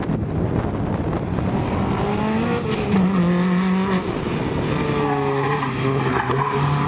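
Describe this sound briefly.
2002 Acura RSX Type-S with its 2.0-litre K20 four-cylinder engine running an autocross course: the engine revs climb and drop again and again as the car accelerates and lifts between the cones.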